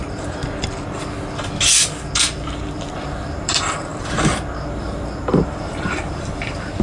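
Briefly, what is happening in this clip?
Tableware clinking while eating.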